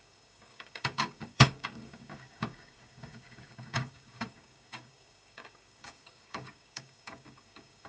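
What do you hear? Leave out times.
Irregular sharp clicks and taps of a screwdriver working screws loose in the metal chassis of a Panasonic DMR-EZ45V VHS-DVD recorder.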